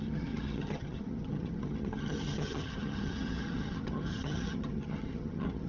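Handling noise from a camera mount being repositioned: scattered knocks and rubbing, with a few sharper clicks, over a steady hum.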